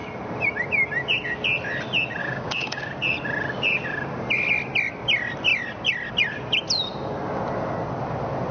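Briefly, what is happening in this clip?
Northern mockingbird singing: two long runs of quick, repeated down-slurred notes.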